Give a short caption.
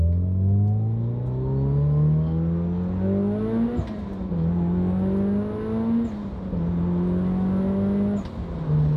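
Mitsubishi Lancer Evolution VIII's turbocharged four-cylinder engine under hard acceleration, heard from inside the stripped cabin. The pitch climbs through each gear and drops at each upshift.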